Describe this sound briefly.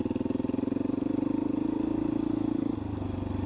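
Motorcycle engine running while the bike is ridden, its note stepping up and down several times as the throttle and speed change.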